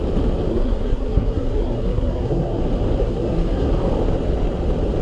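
Steady wind rush and road noise of a Honda CB500X motorcycle cruising at highway speed, heard from a camera mounted on the bike, with wind on the microphone.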